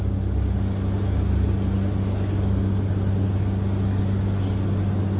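A steady low hum with a faint even hiss behind it, unchanging throughout, with no distinct knocks or handling sounds.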